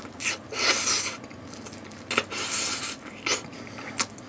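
Close-up chewing of a piece of crispy fried chicken in gochujang sauce: a series of short, soft crunching and mouth sounds about a second apart.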